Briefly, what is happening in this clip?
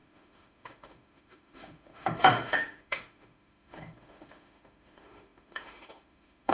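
Aluminium channel pieces being handled and set against each other on a bench vise.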